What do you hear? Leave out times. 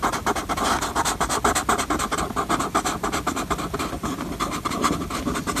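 Felt-tip marker scratching rapidly back and forth on paper while colouring in.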